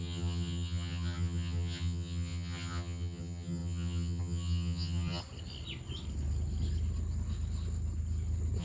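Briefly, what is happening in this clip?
Birds chirping in short, scattered calls over a steady high-pitched insect drone, with a constant low rumble underneath.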